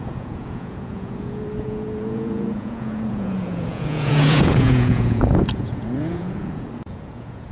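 A Mazda MX-5 Miata roadster driven hard through an autocross course: its engine revs up under acceleration, drops briefly, then the car passes close by loudly about four seconds in. The engine note falls away as it leaves.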